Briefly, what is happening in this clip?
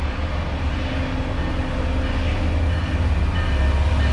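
MBTA commuter rail trains passing at speed.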